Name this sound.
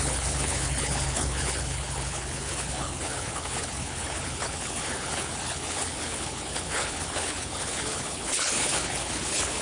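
car engine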